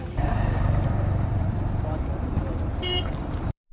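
A road vehicle's engine running close by, with a short horn toot about three seconds in; the sound cuts off suddenly just before the end.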